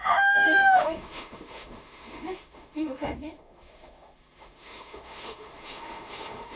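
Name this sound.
rooster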